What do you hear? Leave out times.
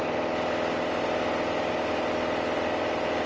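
Piper PA-28-180 Cherokee's 180 hp Lycoming four-cylinder engine and propeller running at a steady power setting in flight, heard from inside the cabin as a constant drone with no change in pitch.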